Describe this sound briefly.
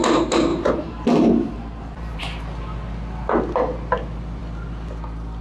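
Sharp knocks and taps on a vintage Vespa's aluminium engine crankcase during assembly.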